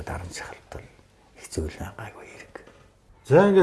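Men's conversational speech: a few quiet, low-level words with pauses, then one louder voiced word just before the end.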